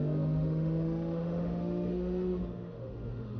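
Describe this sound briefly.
Turbocharged BMW engine on a chassis dyno, heard from inside the cabin. It revs up and drops back several times in quick gear changes.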